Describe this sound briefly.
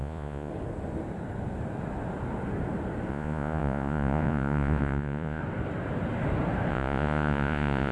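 Airbus A330-300 airliner on final approach.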